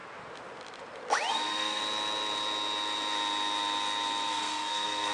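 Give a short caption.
A small high-speed motor whining.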